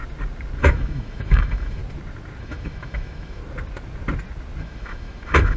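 A few sharp clicks and knocks in a Cessna 172 cockpit, like switches being flipped and controls handled during the pre-start checklist. Two come about half a second in, a softer one follows later, and the loudest is near the end.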